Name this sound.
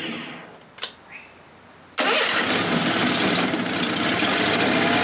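outboard motor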